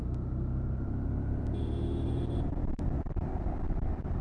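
TVS Apache 160 motorcycle riding at speed in the rain, its single-cylinder engine running steadily under loud rumbling wind on the microphone. A short high tone lasts under a second about two seconds in.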